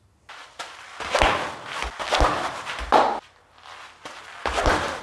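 Disc golf disc snapping off the fingertips on backhand throws: four sharp cracks about a second apart, each with a brief whoosh, with the thud of the plant foot under several of them.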